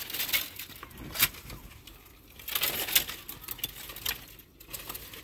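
Bare tree branches being pulled down and broken by hand: a string of sharp cracks and snaps, irregularly spaced, with rustling of twigs between.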